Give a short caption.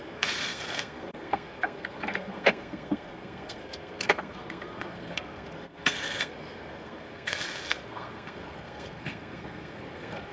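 Arc welder tack-welding a steel swing-arm bushing onto hollow steel tube.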